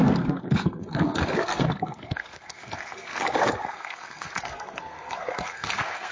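Pool water splashing and sloshing, mixed with loud rubbing and knocking from cloth and hands against the phone's microphone.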